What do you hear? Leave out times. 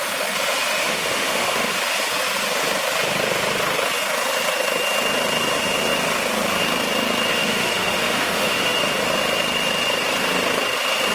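Eurocopter EC135 P2+ helicopter running on the ground with its twin turboshaft engines and main rotor turning: a steady turbine and rotor noise.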